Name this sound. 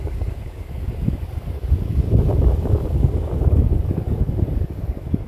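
wind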